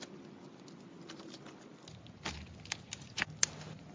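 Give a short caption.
Hands squeezing, stretching and kneading slime.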